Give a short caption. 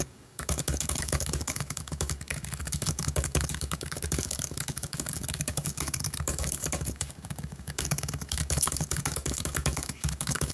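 Rapid computer-keyboard typing.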